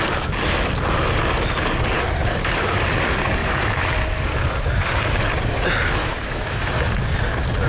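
Steady wind rushing and buffeting over the microphone at riding speed, over the rumble of a downhill mountain bike rolling down a dirt trail.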